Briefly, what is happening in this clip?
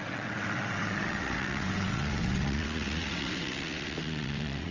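Land Rover Defender 130's engine pulling at low revs as it drives slowly over rough, rocky ground, its pitch stepping up and down.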